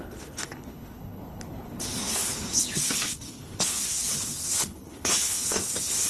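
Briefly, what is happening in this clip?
A few metal clicks as a socket goes onto the nut.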